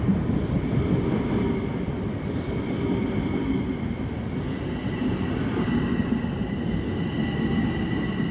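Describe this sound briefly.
Long Island Rail Road electric multiple-unit train moving past close by along the platform.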